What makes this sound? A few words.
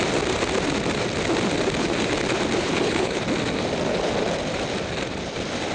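motorcycle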